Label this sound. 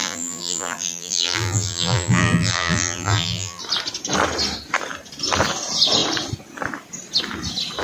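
footsteps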